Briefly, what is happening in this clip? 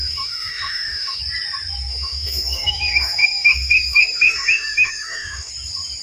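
Outdoor ambience.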